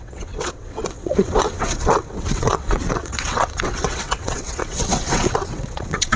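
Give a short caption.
Close-miked chewing of raw round green eggplant, with many crisp, irregular crunches as the firm flesh is bitten and chewed.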